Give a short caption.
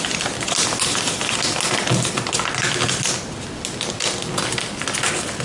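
Kraft paper being folded and creased by hand.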